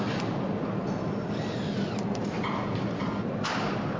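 Motorcycle assembly-line din: a steady machinery hum with scattered hisses and clicks, and one short, sharp burst of noise a little after three and a half seconds in.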